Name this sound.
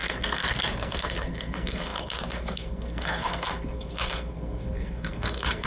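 cover sheet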